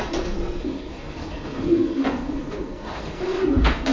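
A bird cooing: a low call that wavers up and down in pitch, with a few faint clicks.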